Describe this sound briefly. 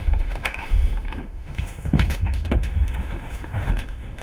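A kitten's claws scrabbling and clicking on a wire CD rack and the door beside it.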